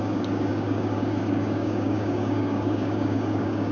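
Steady low hum with a faint hiss: background room noise.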